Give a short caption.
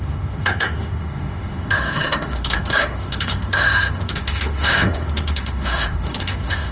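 Socket ratchet wrench clicking as it turns the bolts on the exhaust pipe's flange joint, loosening them to fit washers. A few sharp clicks come first.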